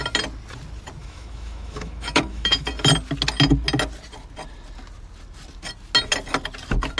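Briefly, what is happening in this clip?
Metal wrench clicking and clinking on hose union nuts as they are tightened, in four short bursts of clicks.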